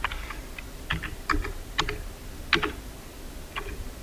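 Computer keyboard being typed on: about a dozen short keystrokes at an uneven pace, as a password is entered.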